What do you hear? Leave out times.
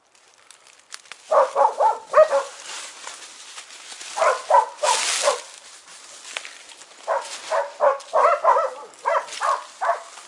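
Laika hunting dogs barking in quick runs of short, fairly high barks, in three bouts with pauses between them.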